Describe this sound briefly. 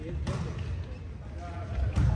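Volleyball rally.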